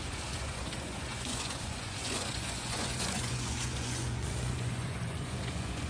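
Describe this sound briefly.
Garden hose spraying water through an Adam's hose-end foam cannon, a steady hiss of spray.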